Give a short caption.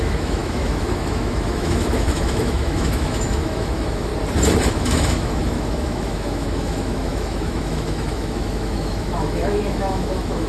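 Cabin noise of a New Flyer Xcelsior XDE40 diesel-electric hybrid bus under way: steady drivetrain and road noise.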